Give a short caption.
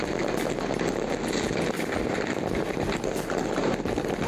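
Many fireworks and firecrackers going off at once: a dense, unbroken crackle of overlapping bangs and pops.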